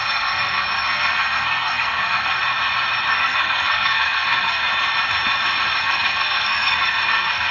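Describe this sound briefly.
Model diesel locomotive running slowly along the layout track.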